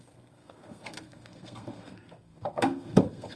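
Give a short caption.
Scattered light clicks and taps of hand tools and metal furnace parts being handled.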